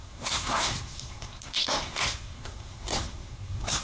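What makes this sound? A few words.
slime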